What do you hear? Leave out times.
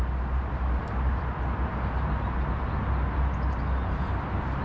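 Steady traffic noise from the Interstate 5 freeway running beneath the park.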